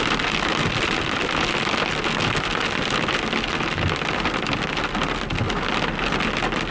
Soundscapes > Nature
Driving in Rain & Hail Wipers
Sound of rain and hail from inside a minivan while driving. Shower stops at end of recording. Sound of wiper blades. Zoom H4N Silver Jack, Colorado
hail, weather